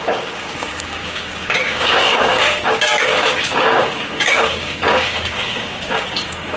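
Metal spatula scraping and knocking against a metal kadai as potato chunks are turned in hot oil, a string of scrapes and clatters with the loudest near the middle.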